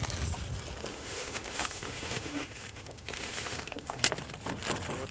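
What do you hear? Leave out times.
Blue painter's tape being peeled off a boat's fibreglass deck and balled up in the hand: a run of irregular crackles and rips.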